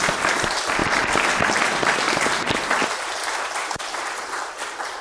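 Audience applauding, the clapping thinning and dying down over the last couple of seconds.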